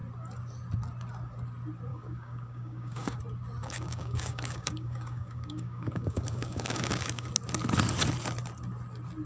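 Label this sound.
snack wrapper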